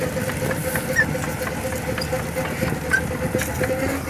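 Self-propelled howitzer's diesel engine idling steadily, with a constant hum.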